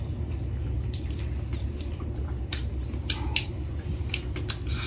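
Child sipping water from a plastic bottle with a straw lid: faint sips with small squeaks and clicks over a steady low hum.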